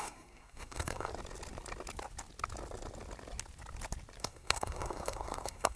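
Torx screws being backed out of the plastic control-housing lid of a Webasto Thermo Top V fuel-burning heater, with the unit handled and turned on a wooden workbench: a string of small clicks, scrapes and rustling, the sharpest click about three-quarters of the way through.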